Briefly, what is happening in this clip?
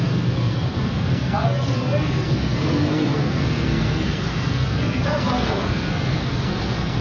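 A steady low hum and rumble of street background noise, with indistinct voices scattered through it.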